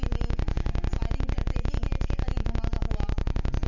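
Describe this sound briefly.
A loud, steady, rapid buzzing noise like electrical interference, with a faint, muffled television broadcast beneath it.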